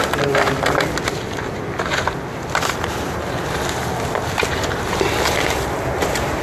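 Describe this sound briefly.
Metal spade digging into soil and root-matted leaf litter to dig out arum lily plants.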